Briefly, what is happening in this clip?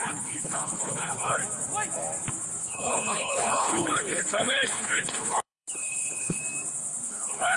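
Steady, high-pitched insect chorus droning continuously.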